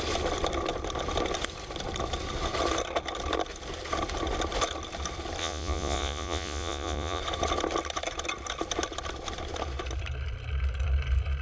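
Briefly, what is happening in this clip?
Ride noise from a camera on a moving mountain bike: wind buffeting the microphone as a heavy low rumble, with the bike rattling over rough ground.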